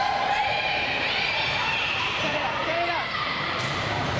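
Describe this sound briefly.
Indoor volleyball play echoing in a large gym: repeated thuds of the ball being struck and hitting the floor, over a steady din of players' and spectators' voices.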